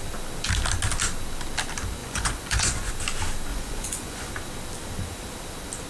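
Typing on a computer keyboard: a quick run of key clicks, most of them in the first three and a half seconds, then a few scattered clicks, over a steady hiss.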